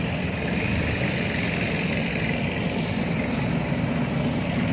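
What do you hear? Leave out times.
Long-tail boat's engine running steadily, a constant low drone.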